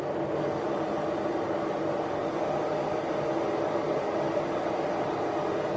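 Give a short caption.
Blower-fed ribbon-burner gas forge running, its fan and burner flames making a steady rushing hum while the burners are being tuned.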